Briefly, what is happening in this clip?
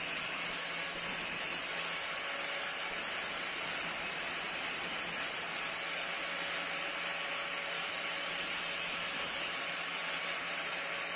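Angle grinder running steadily while a bent steel rod is ground against its disc, its motor whine mixed with a grinding hiss.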